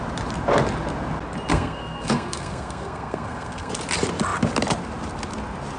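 Footsteps and scattered sharp clicks and knocks as a person walks and climbs into a car, over a steady low background.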